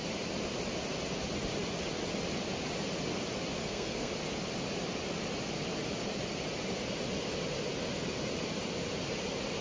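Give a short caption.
Steady rush of water pouring through the open gates of a river weir, an even noise with no let-up.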